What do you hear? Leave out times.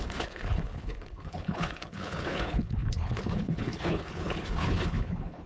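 Plastic bags rustling and ice shifting inside a foam esky as a hand pushes things around in it.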